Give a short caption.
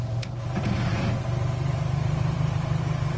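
Mitsubishi L300 4x4 van's 2.4 L 16-valve petrol engine running steadily at low revs while the van crawls over rock.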